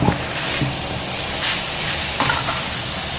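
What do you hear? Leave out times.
Chicken and onions frying and sizzling in a pan, with a spatula scraping and tapping the pan as they are stirred.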